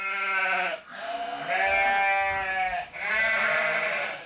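Sheep bleating: three long, wavering bleats one after another.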